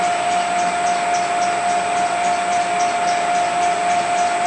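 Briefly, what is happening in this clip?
Colchester 1800 manual lathe running under load while an 11.5 mm HSS cobalt drill in the tailstock chuck bores into a spinning Delrin blank.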